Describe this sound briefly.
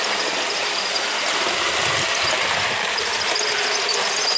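A 7mm-scale model diesel locomotive hauling goods wagons on an outdoor track: a steady motor hum, with a thin high squeal that comes and goes.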